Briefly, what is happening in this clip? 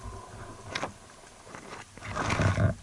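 Muffled underwater noise picked up through a camera housing on a speargun.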